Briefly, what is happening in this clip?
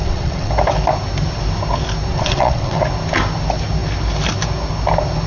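A cat's soft licking and nibbling sounds: irregular small clicks.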